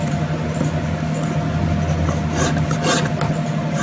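A pen drawing quick hatching strokes on paper: faint, scratchy, busiest a couple of seconds in, with one sharper tick of the nib.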